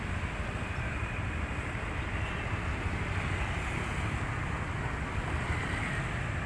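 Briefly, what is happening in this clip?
Steady street traffic: motor scooters and cars passing through an intersection, with a low wind rumble on the microphone.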